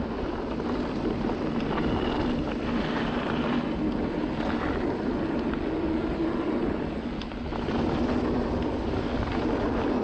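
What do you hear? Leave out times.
Cube Stereo 150 TM full-suspension mountain bike riding down a dirt trail: wind buffeting the microphone and tyre rumble, with constant rattling and knocking from the bike over the ground.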